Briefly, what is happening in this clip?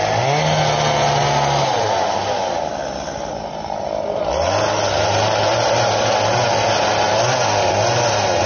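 Chainsaw cutting into a wooden log as a sculpture is carved.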